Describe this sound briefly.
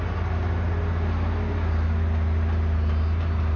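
Diesel engine of a JCB tracked excavator running steadily under load while it digs and slews, with a deep, even hum.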